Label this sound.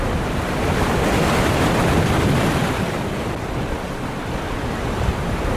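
rushing noise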